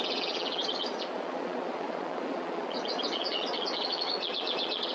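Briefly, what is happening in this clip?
A small songbird singing two rapid trills of quick, high repeated notes.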